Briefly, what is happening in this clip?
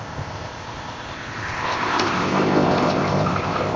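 Busy road traffic.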